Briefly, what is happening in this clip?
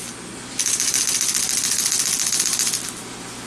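Evergreen Wake Magic minnow lure shaken by hand, its brass and steel rattle balls clicking rapidly inside the body.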